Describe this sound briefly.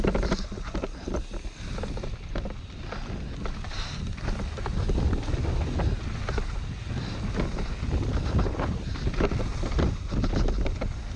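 Wind buffeting a GoPro's microphone during a fast mountain-bike descent on a dirt singletrack: a loud, steady rumble. Many short clicks and knocks from the tyres and bike running over the stony trail sound through it.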